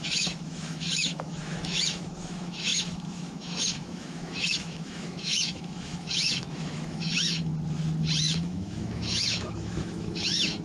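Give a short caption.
Fly line being stripped in with short, even hand pulls.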